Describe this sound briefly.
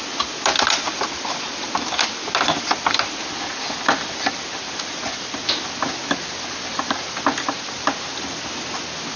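Screwdriver working the LCD hinge screws of a laptop: irregular small clicks and taps of the metal tool on screws, hinge bracket and plastic case.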